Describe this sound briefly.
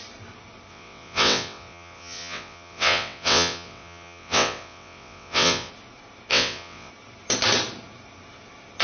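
Five-port two- and three-position solenoid valves (CS-410/420/430 series) switching on a demonstration board: about twenty sharp clicks at irregular intervals, sometimes in quick runs of two or three, each trailing off briefly.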